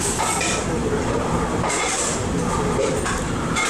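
Eating utensils clinking and scraping against a bowl of jjamppong while it is eaten, a few short clinks over a steady background noise.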